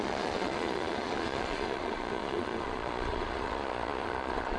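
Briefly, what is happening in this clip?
ER9M electric multiple unit passing close by: a steady loud rumble of wheels on the rails and running gear.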